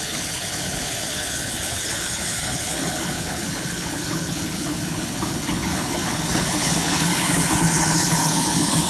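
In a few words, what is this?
steam locomotive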